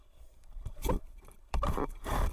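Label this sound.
water splashing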